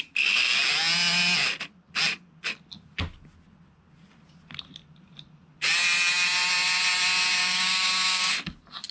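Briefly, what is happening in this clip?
Small electric motor and drive train of a Life-Like HO-scale locomotive whining as it is powered in bursts on a bench test of its newly fitted 3D-printed drive shaft and couplers: a few short spurts.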